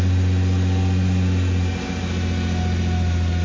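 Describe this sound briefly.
Nissan GT-R R35's twin-turbo 3.8-litre V6 cold-starting after three months standing: a brief crank.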